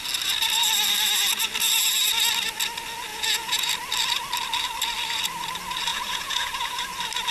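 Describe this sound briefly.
Steady buzzing whine with a wavering pitch, picked up underwater, with scattered sharp clicks.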